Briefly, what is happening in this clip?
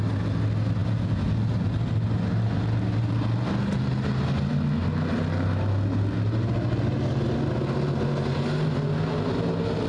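Street stock race cars' engines running in a pack around a dirt oval.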